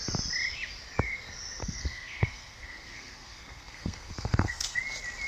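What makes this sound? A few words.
footsteps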